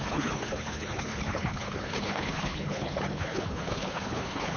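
Small splashes and lapping of shallow seawater as a toddler wades and then paddles, over a steady wash of water and wind. A faint low hum sits underneath for the first two seconds.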